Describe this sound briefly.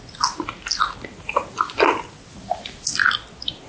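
Close-miked mouth sounds of a person chewing chocolate dessert: irregular wet, clicky chews and smacks, with a couple of brief pauses.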